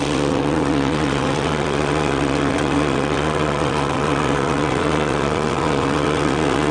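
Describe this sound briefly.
Kubota B2601 compact tractor's three-cylinder diesel engine running steadily, heard from the operator's seat.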